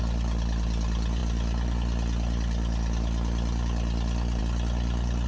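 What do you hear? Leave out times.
A Dynahoe backhoe's newly installed engine running at a steady speed.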